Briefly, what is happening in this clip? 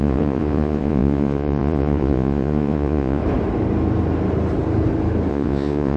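Twin Volvo Penta IPS500 diesel engines running steadily at high speed, heard as a constant low drone from the helm, with wind and water noise over it.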